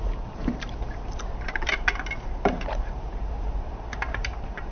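Sipping a drink through a straw from a plastic tumbler, with scattered small clicks and taps as the cup and tableware are handled.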